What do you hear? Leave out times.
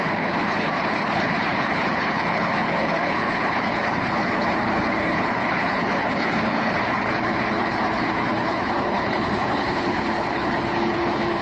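Heavy diesel engines of an RK off-highway dump truck and a loaded Scania semi-truck running steadily under load as the dump truck tows the Scania out of mud, with the engine note shifting slightly in pitch.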